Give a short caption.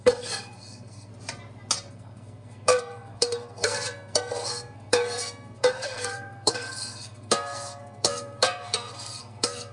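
Slotted metal spatula scraping and knocking against a steel wok, scooping cooked cabbage.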